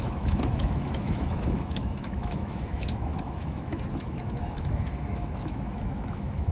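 Footsteps and a dog's paws knocking irregularly on wooden boardwalk planks, over a steady low rumble of wind on the microphone.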